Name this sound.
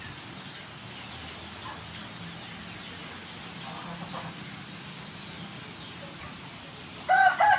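rooster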